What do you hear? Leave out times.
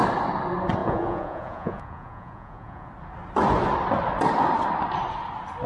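Tennis balls struck by racquets and bouncing on an indoor court: a handful of sharp pocks.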